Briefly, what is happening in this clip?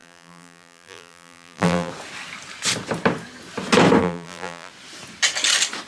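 Mucking out a horse's stable.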